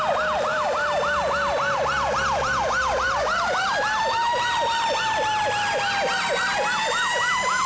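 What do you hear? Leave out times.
Several emergency vehicle sirens from the fire engine and emergency SUVs sounding together.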